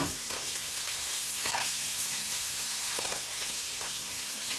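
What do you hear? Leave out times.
Food sizzling steadily in a frying pan, with several short knocks and clinks from a stainless-steel burger press being handled.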